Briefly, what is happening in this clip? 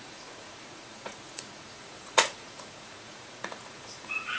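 Handling sounds while finishing a paracord watch band: a few sharp clicks and taps.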